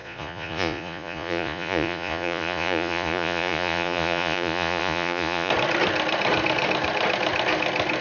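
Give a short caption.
Sahara straight-stitch sewing machine running and stitching through cloth with a rapid, even clatter, a test seam to check the newly fitted bobbin.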